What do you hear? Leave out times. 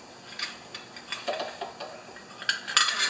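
Hand work on a Briggs & Stratton push-mower engine.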